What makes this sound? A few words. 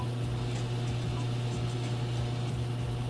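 metal lathe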